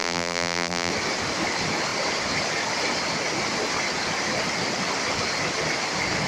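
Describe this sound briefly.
Shallow mountain creek rushing steadily over and around boulders, a constant hiss of white water.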